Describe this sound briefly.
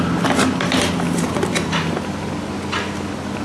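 A paper insert leaflet from a Kinder Surprise egg being handled and unfolded by hand.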